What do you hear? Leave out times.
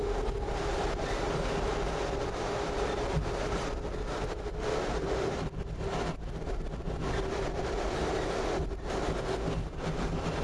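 Amtrak Empire Builder Superliner car running at speed, heard from inside at the window: a steady low rumble and rush of wheels on rail.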